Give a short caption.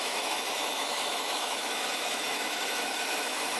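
RoboCut vacuum haircutter running steadily, a constant even noise from its built-in vacuum motor, as the clipper head is worked through the hair and the cuttings are sucked up the hose.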